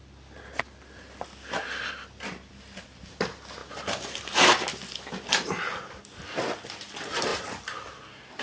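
Irregular scuffs, knocks and breathy rustles of someone moving about close to the microphone inside a small rock cave. The loudest scrape comes about halfway through.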